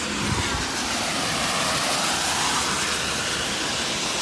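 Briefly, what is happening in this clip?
A train crossing a river bridge.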